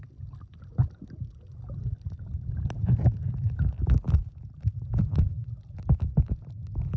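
Sea water heard underwater through a camera's microphone: a muffled low rumble with many short clicks and pops, more of them from about two and a half seconds in.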